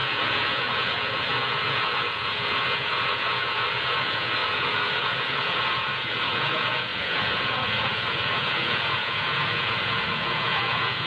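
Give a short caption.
Pullman corded jigsaw running steadily at full speed as its blade cuts through a pine board.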